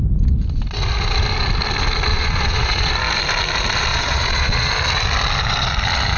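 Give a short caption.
Fishing line whirring as it pays off a hand-held spool while a one-pound brass weight sinks down a deep well casing: a steady high whine with overtones.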